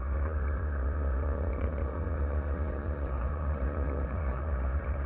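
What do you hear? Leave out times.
Kawasaki Ninja 250FI's parallel-twin engine running under way, its pitch rising and falling as the rider revs up and eases off.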